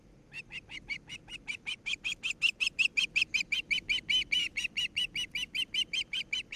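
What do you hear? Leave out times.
Osprey calling close to the nest camera.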